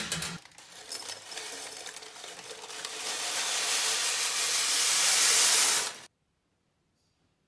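Crunchy baked granola clattering and rattling as it is poured off a baking tray into a glass jar. The rattle builds and then cuts off abruptly about six seconds in.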